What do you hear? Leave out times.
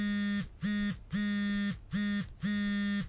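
Phone buzzing for an incoming call: a low, buzzy tone pulsing in a repeating short-long pattern, each buzz sliding up in pitch as it starts and sagging as it stops.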